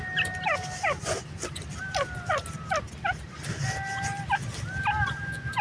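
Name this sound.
francolin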